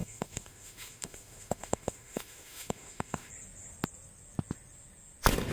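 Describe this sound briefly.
Anil 'five-shot' mini sky-shot firework going off.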